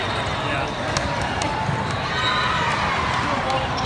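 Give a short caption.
Busy sports-hall ambience: the chatter of many people across the hall, with volleyballs being hit and bouncing as short sharp smacks scattered throughout.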